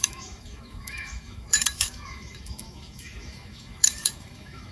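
Sharp clinks of kitchen utensils or dishware against a metal pan, coming in a few brief clusters: at the start, a loud group just under two seconds in, and another about four seconds in. They come while sliced red chilies are laid over raw egg and ground pork.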